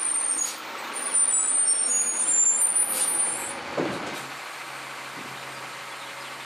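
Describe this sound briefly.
A CCC integrated rear-loader garbage truck. Its engine and hydraulics run with a steady hum while the cart tipper dumps a cart, with several sharp clanks of the cart against the hopper. Later the engine changes pitch and grows louder as the truck moves off.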